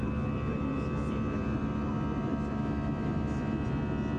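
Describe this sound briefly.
Jet airliner engine and airflow noise heard inside the passenger cabin during the climb after take-off: a loud, steady rush with several steady whining tones over it.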